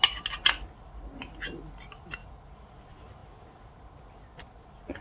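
Small sharp clicks and taps of starter-motor end-cap and brush-holder parts being handled and fitted by hand: a quick cluster of three or four in the first second, then a few faint scattered ones.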